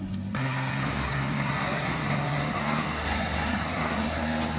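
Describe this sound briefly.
Antique truck engines running as trucks drive slowly past one after another, a steady low engine note.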